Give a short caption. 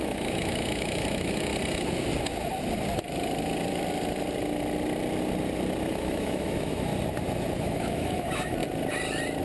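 Go-kart engine running hard, heard close up from on board the kart. Its pitch rises as the kart accelerates and drops when it eases off for corners, several times over.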